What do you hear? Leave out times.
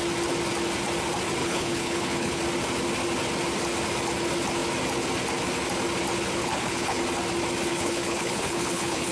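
Large band sawmill running and sawing a teak slab: a steady machine drone.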